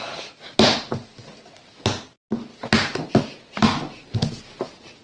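A lump of slime slapped down onto a table again and again: a string of sharp smacks, four loud ones about a second apart with softer ones between.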